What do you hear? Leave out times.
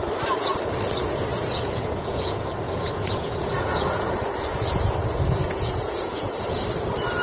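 Morning birdsong: many small birds chirping in short scattered calls over a steady low rumble.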